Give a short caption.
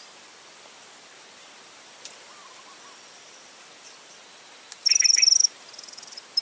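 Steady high-pitched drone of insects, with short bird calls breaking in.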